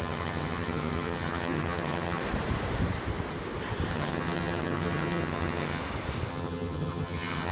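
Small ocean waves breaking and washing up the beach, with gusts of wind buffeting the microphone.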